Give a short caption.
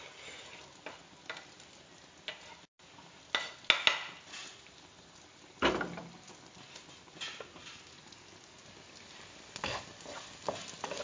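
Diced fried tofu with shallots and green chilies sizzling in a nonstick wok, stirred with a wooden spatula.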